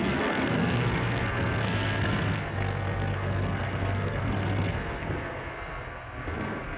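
Airflow rushing over an onboard camera on a Dynam Super Cub RC plane, with a steady low hum from its electric motor and propeller that drops away about four and a half seconds in. A few sharp, loud knocks come right at the end.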